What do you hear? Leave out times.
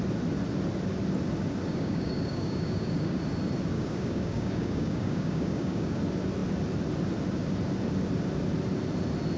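Steady running noise of a Downtown Line MRT train in a tunnel, heard from inside the carriage: a loud, even low rumble of wheels and motors, with a faint high whine coming and going a few times.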